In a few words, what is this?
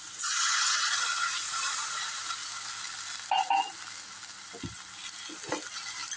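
frying food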